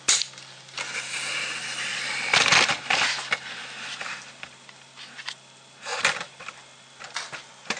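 Handling noise as the camera is moved and repositioned: rustling and a few sharp knocks, the loudest about two and a half seconds in, over a faint steady hum.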